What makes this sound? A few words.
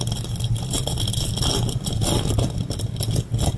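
card pack wrapper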